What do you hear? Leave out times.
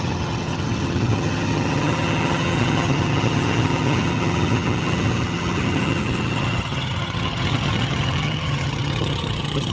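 New Holland TT55 tractor's diesel engine running steadily under load while the tractor is stuck in mud.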